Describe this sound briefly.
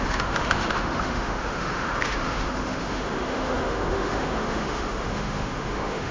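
Road traffic at a street intersection.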